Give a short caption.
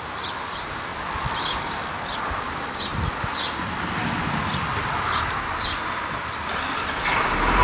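Outdoor ambience.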